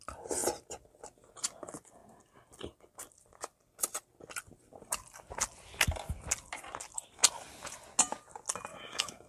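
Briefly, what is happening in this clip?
Close-up eating sounds of a man eating oyster soup: chewing and mouth smacks in many short sharp clicks.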